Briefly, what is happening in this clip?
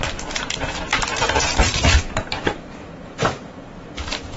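Foil-wrapped trading card pack and its cardboard box being handled: irregular crinkling and rustling with light clicks.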